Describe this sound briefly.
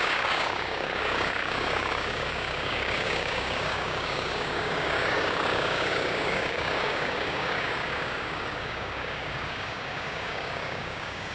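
Airbus H145 D3 helicopter hovering and manoeuvring low to land: a steady rotor beat with the whine of its twin turboshaft engines and Fenestron tail rotor. The sound swells and fades as the machine turns.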